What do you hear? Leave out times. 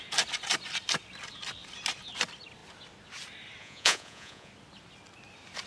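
Shovel blade chopping and scraping into clay soil around a buried water meter box while backfilling the trench. It makes a string of irregular sharp strikes and crunches.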